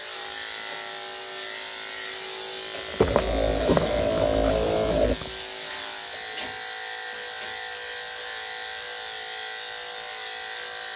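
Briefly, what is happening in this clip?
Electric dog grooming clippers fitted with a #3¾ blade, running steadily as they shave the dog's coat.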